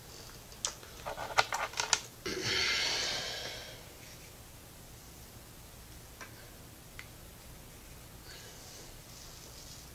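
A cluster of light clicks and taps from small objects being handled, then a breathy exhale lasting about a second and a half, with a couple of fainter clicks and a softer breath later, over a steady low hum.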